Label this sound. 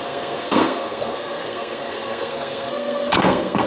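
metal tray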